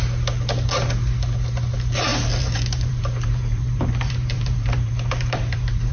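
Hands handling the mesh grille insert behind a car's front bumper: scattered light clicks and rustles of plastic and metal mesh, with one longer scrape a little under two and a half seconds in, over a steady low hum.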